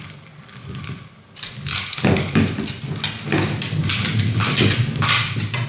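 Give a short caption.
Kong Wobbler, a weighted plastic food-dispensing toy, being pushed by a dog and thudding and knocking as it tips and rolls on a hardwood floor, with the dog's claws clicking on the wood.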